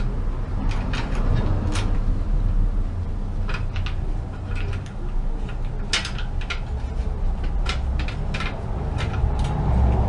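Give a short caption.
Irregular clicks and taps of hand work on a bicycle's rear wheel in a repair stand.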